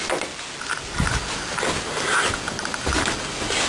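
Handling noise as the camera is picked up and moved: two sharp clicks shortly after the start, then scattered light clicks and rustling.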